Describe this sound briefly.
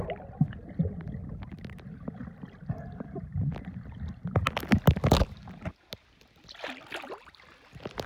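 Muffled water sloshing and gurgling heard through a camera held underwater as snorkelers swim and kick near the surface, in uneven surges with a few sharper splashes and knocks.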